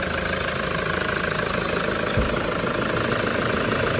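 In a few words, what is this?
diesel engine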